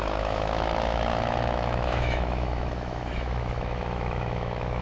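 Fresh-brew coffee machine starting up and running steadily: a low motor hum with a whirring on top.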